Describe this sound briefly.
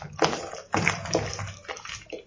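Wooden spatula stirring and scraping thick tomato-onion masala paste in a steel kadai: faint wet squelching with a few short knocks.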